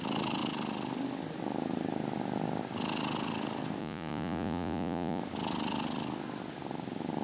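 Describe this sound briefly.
Kitten purring steadily and faintly.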